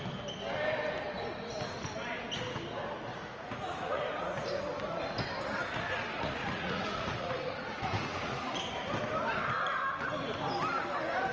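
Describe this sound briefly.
Basketballs bouncing on a hardwood gym floor, with short knocks scattered throughout, amid many players' overlapping chatter, echoing in a large gym hall.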